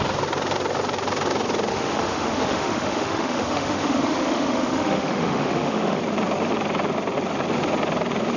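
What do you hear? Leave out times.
CH-53E Super Stallion heavy-lift helicopter's rotor and turbine engines running steadily as it approaches and hovers low.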